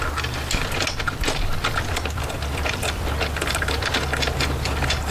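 Bolt and lock nut on a motorcycle luggage-rack bracket being turned by hand: a quick, irregular run of small metal clicks and ticks.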